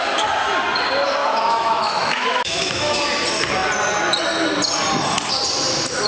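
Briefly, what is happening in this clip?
Basketball gym sounds: players' and spectators' voices, with a basketball bouncing on the hardwood floor.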